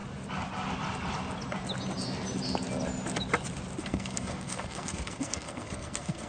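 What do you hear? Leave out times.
Quarter Horse/Paint cross gelding trotting under saddle on grass.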